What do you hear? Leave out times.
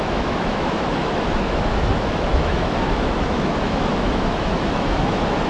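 Surf washing onto a sandy beach: a steady, even wash of waves, with some wind rumble on the microphone.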